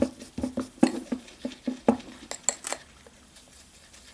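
Small wire whisk beating a thick sour cream mixture in a small glass bowl, clicking against the glass at about four strokes a second. The whisking stops about three seconds in.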